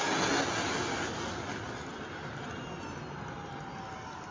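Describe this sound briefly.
Jet aircraft flyover.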